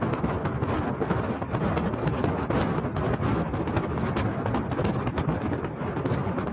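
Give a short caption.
Wind buffeting the microphone as it rushes past an open window of a moving car, mixed with tyre and road noise on a rough, wet road. It is a loud, steady rumble with frequent crackles and knocks.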